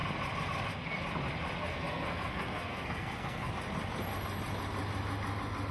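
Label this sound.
fire engine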